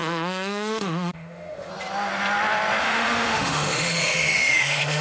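Two rally cars one after the other. The first accelerates hard out of a corner with its engine revs climbing, cut off suddenly about a second in. The second car's engine then revs up as it comes on at speed, with a high tyre squeal partway through.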